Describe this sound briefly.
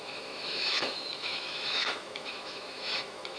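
Thin metal nail-stamping plates being handled: a few sharp clicks and taps as plates are picked up and laid down.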